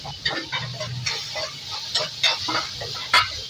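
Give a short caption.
Food sizzling in a metal kadhai on a gas stove, with a metal spoon clinking and scraping against the pan as it is stirred.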